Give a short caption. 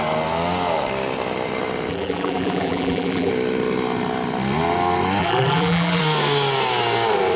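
Stihl MS 310 two-stroke chainsaw running at a steady lower speed.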